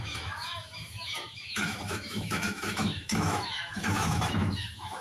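Metal spoon stirring and scraping chocolate frosting in a metal saucepan, in uneven strokes from about two seconds in, over a low steady hum. High squeaky sounds come in the first second or so.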